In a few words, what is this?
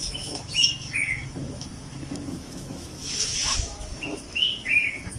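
bird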